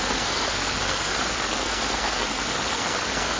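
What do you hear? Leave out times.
Torrential downpour.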